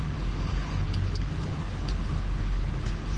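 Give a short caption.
Steady cockpit background noise of a parked Airbus A319: rushing air from the air-conditioning and ventilation over a low hum, with a few faint clicks.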